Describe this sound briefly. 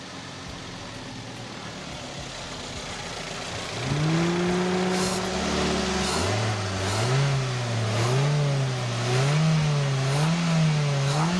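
Toyota Avanza's fuel-injected petrol engine running with throttle-body cleaner in its intake. It drops back to a lower idle.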